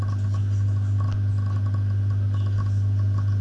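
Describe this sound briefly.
Reef aquarium pumps humming steadily and low, with faint scattered crackling ticks over the hum.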